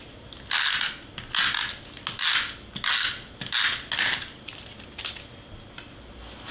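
Glue tape roller run along cardstock in about six short, quick strokes, followed by a few faint clicks.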